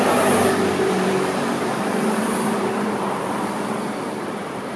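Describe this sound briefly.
A motor vehicle passing by on the street.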